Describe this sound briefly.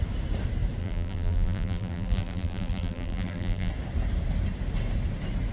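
A string of open hopper freight cars rolling slowly past during switching: a steady low rumble of wheels on rail, with faint scattered clicks.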